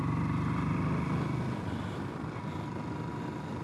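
Royal Enfield Classic 500's single-cylinder engine running while the bike rides along, with wind noise on the microphone. The engine note drops away about halfway through.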